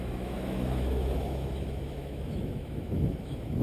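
A car passing close by, its engine humming steadily for the first couple of seconds and then fading. Wind buffets the microphone near the end.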